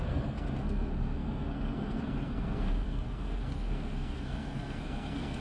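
Farm tractor's diesel engine running steadily, heard from inside the cab.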